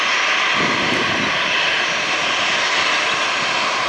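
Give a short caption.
Boeing 737 airliner's jet engines running as it moves along the runway.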